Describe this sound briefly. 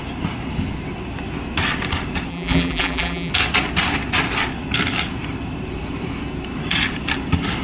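Dry pinto beans clicking and rattling against each other as fingers push them across a mat, sorting them by hand for stones and bad beans. The clicks come in several quick spells with short pauses between.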